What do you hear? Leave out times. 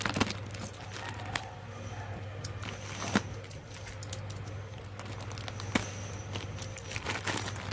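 Black plastic bag wrapping being handled, crinkled and torn open by hand.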